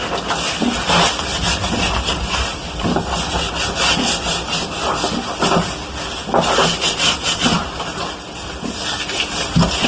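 Gloved hands rubbing and massaging a dry spice rub into a rack of raw pork ribs on a wooden chopping board: faint, irregular rubbing strokes, with a couple of louder taps about two-thirds through and near the end.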